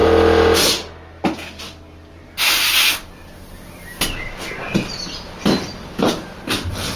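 An electric air compressor runs with a steady hum and cuts off abruptly about half a second in. A short hiss of air at the tire's valve follows, then a scatter of light clicks and knocks as the valve and tools are handled.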